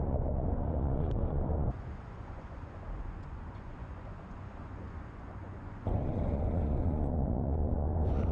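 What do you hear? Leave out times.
An engine running steadily under a heavy rush of wind or water noise.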